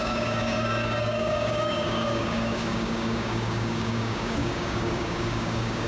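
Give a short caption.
An R160B subway train with Siemens AC propulsion pulling into a station, loud with the rumble of wheels on rails.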